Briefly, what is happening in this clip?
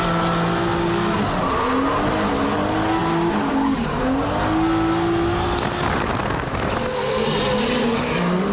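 Drift car engines revving hard and falling off again and again through tandem drift runs, the pitch climbing and dropping over and over, with tires skidding and squealing.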